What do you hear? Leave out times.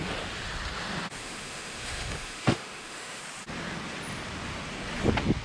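Wind on the microphone over the rolling of an Inspired Fourplay street trial bike's tyres.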